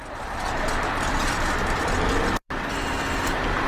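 Steady road and engine rumble of a moving car, heard from inside the vehicle. It is broken by a sharp click just after the start and a brief total dropout a little past halfway.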